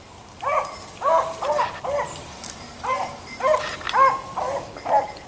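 Beagle hounds giving tongue on a rabbit's trail: a run of short, high yelping barks, about two a second, faint in the distance.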